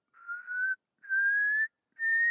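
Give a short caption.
Human whistled imitation of a pearl-spotted owlet's call, used to lure the owlet in: a run of rising whistled notes climbing in pitch.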